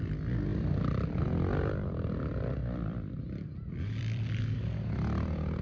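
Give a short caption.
Motorbike engines running and revving, their pitch rising and falling again and again over a steady low drone.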